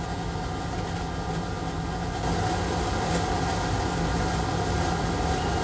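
Steady machine hum from bench equipment, a motor or fan running with a few held tones over a low rumble; it grows a little louder about two and a half seconds in.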